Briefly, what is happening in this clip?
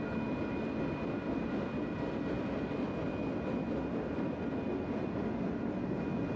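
Freight train's autorack cars rolling past: a steady rumble of wheels on rail, with several steady high ringing tones over it.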